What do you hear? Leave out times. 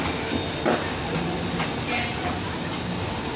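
A building fire, heard from a distance, with sharp pops and cracks several times over a steady background noise and a low hum.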